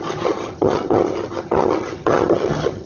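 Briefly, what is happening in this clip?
Chalk writing on a blackboard.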